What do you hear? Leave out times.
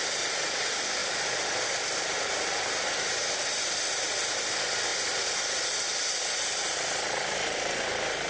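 Air ambulance helicopter (Eurocopter EC135) running on the ground with its turbines whining and rotor turning: a loud, steady, hiss-like whine.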